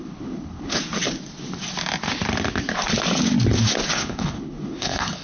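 Sheets of paper rustling and crinkling as the pages of a printed document are handled and turned, in irregular rustles with a few sharper crackles starting about half a second in.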